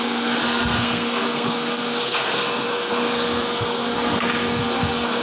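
Steady mechanical whir with a low electrical hum from a running machine, broken by a few soft clicks and a brief hiss about two seconds in.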